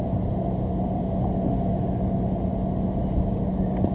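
Steady low background rumble with a faint, constant hum, and a single click near the end.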